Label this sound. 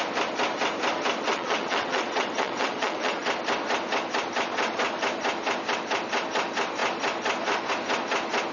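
stamping press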